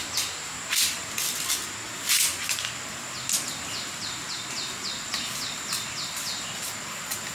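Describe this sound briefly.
Machete working bamboo.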